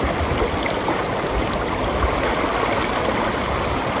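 Steady rushing of a broad, fast-flowing river current.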